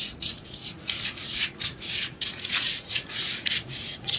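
Scissors snipping through folded newspaper, a steady run of short cuts about three a second, cutting a paper blouse pattern apart along its middle.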